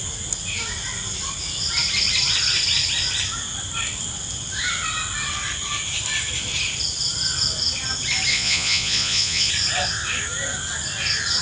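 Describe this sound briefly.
Insects trilling and buzzing steadily in several high-pitched bands.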